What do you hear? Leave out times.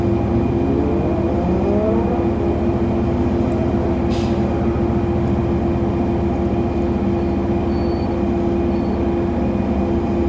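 Steady hum of a parked car's idling engine and ventilation, heard inside the cabin.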